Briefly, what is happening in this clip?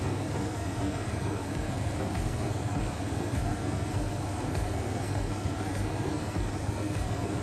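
Kikiam deep-frying in a pan of hot oil: a steady sizzle over a low hum.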